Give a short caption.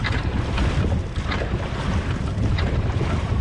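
Heavy wind buffeting the microphone during a dragon boat race.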